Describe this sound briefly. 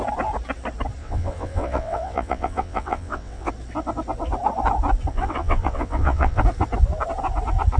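Chickens clucking on and on.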